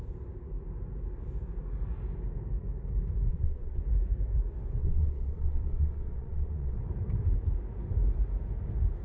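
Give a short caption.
Road and tyre noise inside the cabin of a Tesla Model 3 electric car driving on a country road: a steady low rumble with no engine sound, broken by a few brief thumps.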